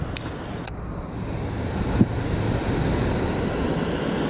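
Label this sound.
spillway water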